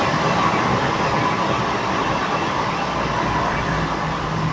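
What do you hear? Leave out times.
Road noise inside a moving car's cabin: a steady rush of tyre and wind noise with a low engine hum, growing gradually quieter.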